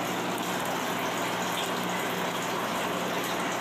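Steady, even background hiss with a faint low hum and no distinct events: room tone.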